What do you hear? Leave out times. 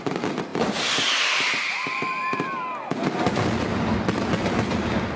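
Aerial fireworks barrage: dense rapid bangs and crackling.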